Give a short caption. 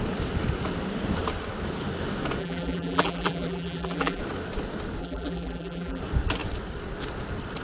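Bicycle being ridden: a steady rush of tyre and wind noise with light metallic rattles and clicks from the bike throughout.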